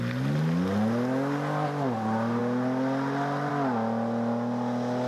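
A 2023 Ford Ranger Raptor's 3.0-litre twin-turbo V6 accelerates away. The engine note rises steadily and drops as the automatic shifts up, about two seconds in and again about four seconds in.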